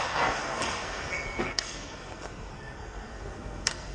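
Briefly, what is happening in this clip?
Ice hockey play in an indoor rink: skates scraping the ice with a steady hiss, sticks and puck clacking, and sharp knocks against the boards now and then.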